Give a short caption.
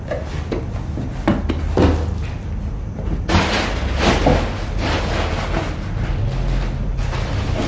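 Hands working patir dough on a metal turntable plate.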